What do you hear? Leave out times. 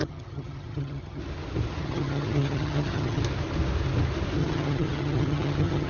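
Heavy rain heard from inside a car's cabin while driving through flooded streets.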